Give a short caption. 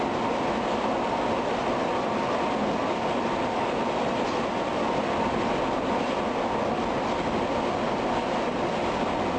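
Polysius vertical roller mill running.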